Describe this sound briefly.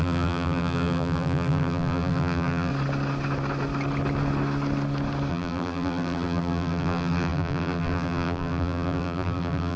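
Tow boat's engine droning at a steady pitch under rushing water spray and wind, heard from the kneeboarder being towed behind it.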